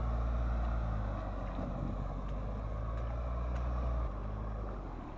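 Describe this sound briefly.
Holden Colorado 4WD engine running as it works along a muddy track.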